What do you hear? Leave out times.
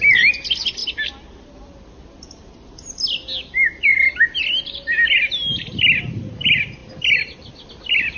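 Small birds chirping and twittering in repeated bursts of quick high notes and trills.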